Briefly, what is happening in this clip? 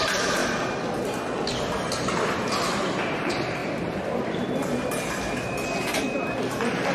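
Echoing fencing-hall din: épée blades clinking and ringing in short, irregular strikes from bouts on several pistes.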